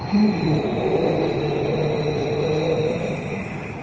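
A woman's long, steady inhalation, the slow Pilates breath taken into the ribs during an exercise, fading out near the end.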